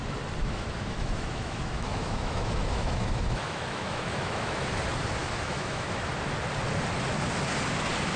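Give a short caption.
Ocean surf breaking and washing among rocks on a stony shore, a steady rushing noise that changes abruptly in level and tone several times.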